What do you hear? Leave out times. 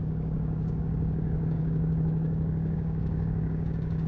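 A riverboat's engine running steadily with a low drone.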